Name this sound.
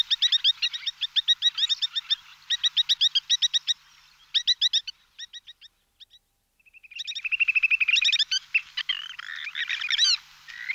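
squeaking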